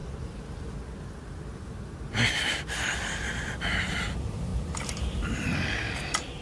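A low steady rumble. About two seconds in comes a sudden hissing breath lasting about two seconds, followed by a few sharp clicks and a second, shorter hiss.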